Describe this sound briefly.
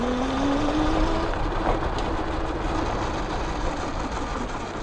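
Sur-Ron 72-volt electric go-kart under way.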